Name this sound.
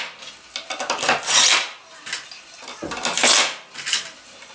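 cordless drill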